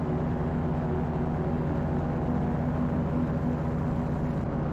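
Paramotor engine and propeller running steadily in flight: a loud, even drone that holds one pitch.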